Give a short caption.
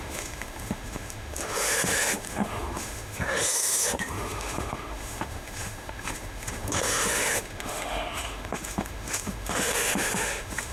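A wooden spoon mixing rice and side dishes in a stainless steel bowl. The spoon knocks lightly and often on the metal.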